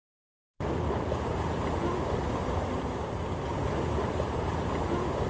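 Steady rush of a fountain's water jets splashing, cutting in suddenly about a second in after silence.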